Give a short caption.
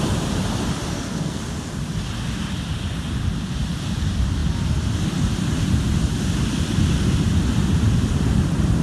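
Surf breaking and washing up a sandy beach.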